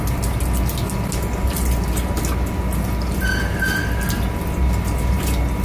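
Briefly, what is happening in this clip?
Kitchen tap running steadily into a stainless-steel colander in the sink as roasted eggplants are rinsed and peeled by hand under the stream. A few short knocks and splashes come from the handling.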